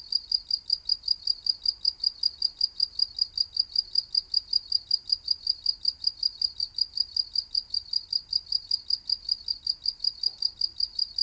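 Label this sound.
cricket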